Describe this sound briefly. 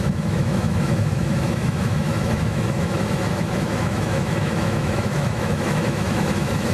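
Sea waves washing over and around the rocks of a rocky shore: a steady low rumble of surf with no distinct breaks.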